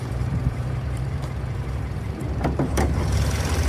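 Hood of a 2019 Hyundai Sonata being opened: a sharp clack from the hood latch about three seconds in, just after a lighter click, over a steady low hum that grows a little louder once the engine bay is open.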